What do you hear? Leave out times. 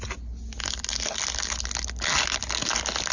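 Wrapper of a baseball card pack being torn open and crinkled.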